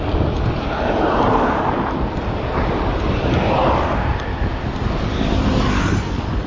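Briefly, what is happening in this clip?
Wind buffeting the microphone while riding a bicycle.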